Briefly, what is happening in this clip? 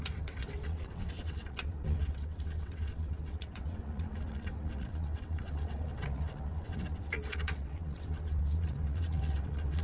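Scattered small clicks and scrapes of hand work on parts around the engine, over a steady low rumble.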